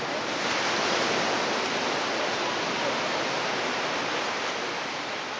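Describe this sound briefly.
Surf washing up on a beach.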